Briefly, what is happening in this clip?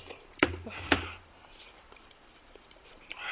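A man huffing and gasping through an open mouth around a scalding-hot mouthful of steamed egg.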